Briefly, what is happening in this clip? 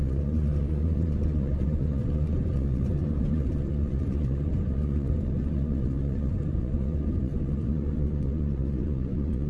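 Cabin noise of a jet airliner landing and rolling out on the runway with its spoilers up.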